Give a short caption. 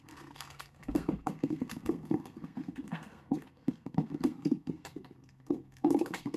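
Rubik's Cube being twisted quickly by hand: rapid plastic clicking as the layers turn. In between come bouts of low muttering.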